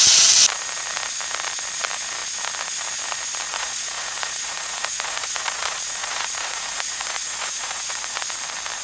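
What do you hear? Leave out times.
Angle grinder grinding a steel ring to clean off paint and hammer marks, a loud high-pitched hiss.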